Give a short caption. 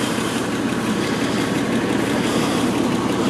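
2002 Porsche 911 Carrera's 3.6-litre flat-six engine idling steadily after a cold start, with no unusual noises.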